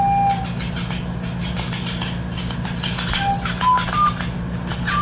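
Boston terrier whining in thin, high single tones while mouthing a toy fish. One held whine opens, then comes a quiet stretch, and short whines step up in pitch near the end. A steady low hum runs underneath.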